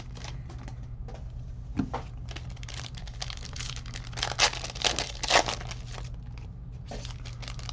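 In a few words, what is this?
card pack wrapper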